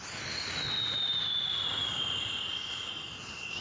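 A man's vocal imitation of a jet airliner taking off, made with his hands cupped over his mouth: a rushing roar with a high whine that slowly falls in pitch. It builds over the first second and cuts off sharply just before the end.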